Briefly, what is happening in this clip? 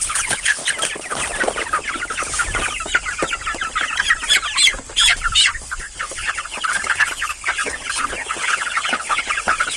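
A flock of young Black Jersey Giant meat chickens cheeping and clucking nonstop, with many short high calls overlapping.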